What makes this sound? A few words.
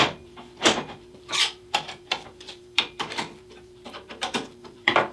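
metal table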